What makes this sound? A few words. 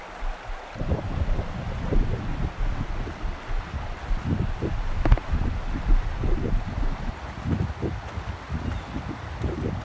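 stream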